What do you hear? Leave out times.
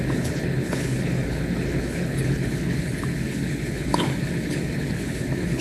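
Tennis rally on a hard court.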